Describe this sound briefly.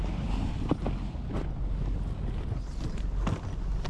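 Steady low rumble of a fishing boat's engine as its bow is held against a shore rock, with wind on the microphone. Scattered knocks and clatter of gear being handled on the rock.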